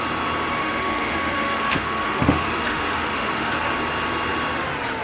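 A small inverter welding machine's cooling fan running with a steady whir and hum. Near the end its pitch starts to fall as it winds down. A sharp click about two seconds in, and a short knock just after.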